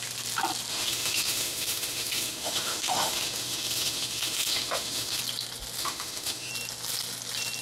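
Salmon fillets searing skin side down in avocado oil in a hot nonstick pan: a faint, steady sizzle with scattered small pops. Near the end come two faint short beeps about a second apart, a timer signalling that the rice is done.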